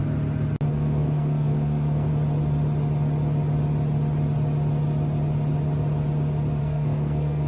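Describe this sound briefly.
Speedboat outboard engine running steadily at cruising speed, heard from inside the covered cabin as a loud, even drone with a constant hum.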